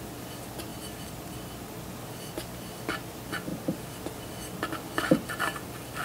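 Metal palette knife scraping and smoothing chocolate whipped cream on the side of a cake, heard as faint, soft scrapes and small clicks. These begin about two and a half seconds in and thicken into a steadier scrape near the end.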